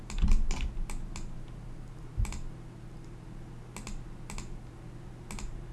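Scattered clicks of a computer mouse and keyboard at irregular spacing, with a couple of soft low thumps, over a steady low hum.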